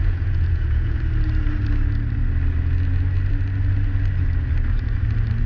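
Yamaha Sidewinder snowmobile cruising on a groomed trail: its turbocharged three-cylinder engine runs steadily at an even pitch under the hiss and rattle of the track on snow, loud and close.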